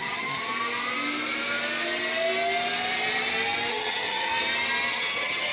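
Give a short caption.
2016 Victory Empulse TT electric motorcycle's motor and drivetrain whining on a chassis dyno: a few short rises in pitch.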